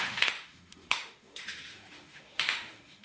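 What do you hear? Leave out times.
Hard plastic toy-kitchen pieces clattering and knocking together as they are handled. There are several sharp knocks at irregular intervals.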